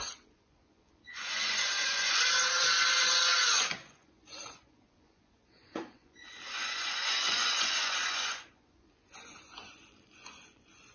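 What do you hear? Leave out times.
Small electric gear motors of a handmade radio-controlled model tractor whirring in a series of short bursts.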